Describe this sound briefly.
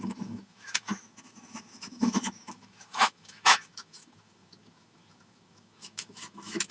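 A hand tool scraping in irregular strokes along hardened glass-fiber bedding in the barrel channel of a wooden rifle stock.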